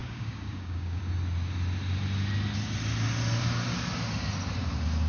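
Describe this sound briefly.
A car passing on a road.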